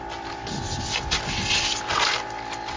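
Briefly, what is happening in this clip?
Fine sandpaper rubbed by hand over a yacht's keel, smoothing a patch of exposed bare metal before priming.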